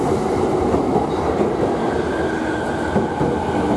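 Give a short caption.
Electric commuter train running into a station platform at speed: a steady rumble and clatter of wheels over the rails, with a faint motor whine that falls slowly in pitch as the train brakes.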